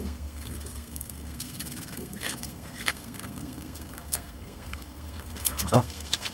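Paintbrush dabbing polyester resin into chopped strand fiberglass mat: soft irregular patting and light clicks, with a louder dab about five and a half seconds in.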